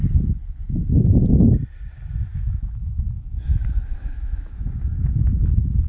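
Wind buffeting the camera microphone: an uneven low rumble that swells about a second in and then eases.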